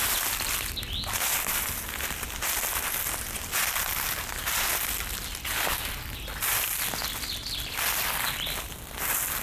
otterlo, houtkampweg, kröller-müller museum - steps on dry leaves
in the museum park, walking on dry leaves
international soundmap : social ambiences/ listen to the people in & outdoor topographic field recordings
houtkampweg, kröller-müller museum, park